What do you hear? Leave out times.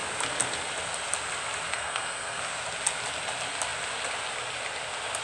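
ACME TEE model train running on the layout track.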